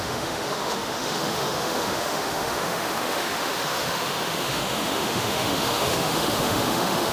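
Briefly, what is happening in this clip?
Ocean surf.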